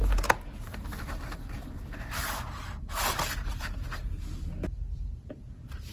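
Paper rustling and rubbing as the pages of an album photobook are handled and turned, in uneven bursts with a few light ticks.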